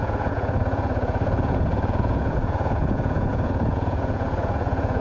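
Motorcycle engine running steadily with an even, fast throb, heard from on the bike as it rides along a gravel track.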